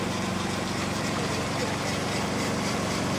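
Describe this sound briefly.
Two 1:32-scale E.472 electric model locomotives running double-headed with a freight train, their motors and gearing giving a steady hum.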